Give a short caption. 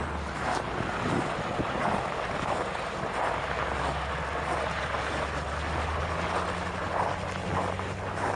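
Wind noise on the microphone over a steady low hum of vehicle engines running.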